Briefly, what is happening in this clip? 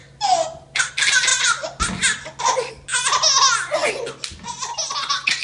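A baby laughing hard in quick, high-pitched bursts.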